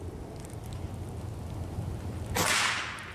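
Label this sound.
air rifle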